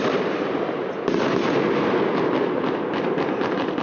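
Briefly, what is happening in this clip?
Fireworks going off: a continuous dense crackling and hissing, cut through by several sharper bangs.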